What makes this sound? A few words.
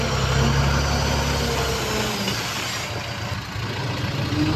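bulldozer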